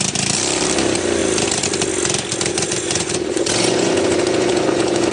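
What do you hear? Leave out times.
Vintage Harley-Davidson V-twin board track racer engine running unmuffled, its exhaust blasting straight out of open ports with no pipes.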